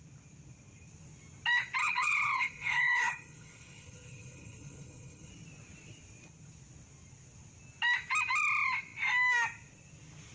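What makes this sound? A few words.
junglefowl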